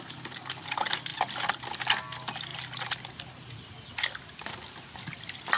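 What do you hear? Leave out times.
Hands swishing and splashing vegetables in water in an aluminium basin.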